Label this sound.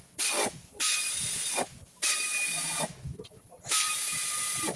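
air ratchet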